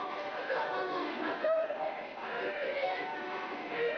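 Several people talking at once, overlapping conversation with no single voice standing out.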